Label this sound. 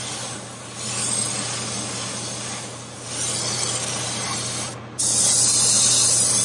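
airbrush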